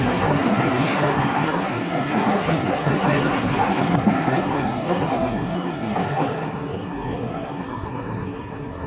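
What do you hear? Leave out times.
Bangladesh Railway's Sirajganj Express passenger train passing close by, its coaches' wheels running over the rails.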